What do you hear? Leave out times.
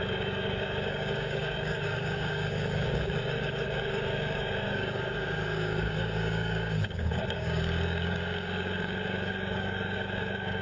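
BMW R 1150 GS boxer-twin engine running under way, its note rising and falling with the throttle.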